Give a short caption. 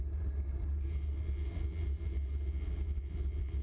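Wind rumbling steadily on the microphone of a camera carried on a moving bicycle.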